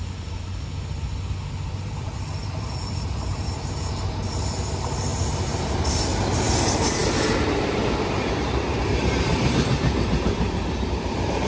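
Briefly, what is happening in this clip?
Passenger train of double-decker coaches hauled by a WAP7 electric locomotive rolling past on the near track, the wheels clattering over the rails.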